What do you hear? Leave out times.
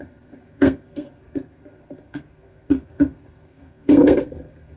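Scattered clicks, taps and knocks of hand tools and hands handling an opened amplifier's metal chassis and wiring.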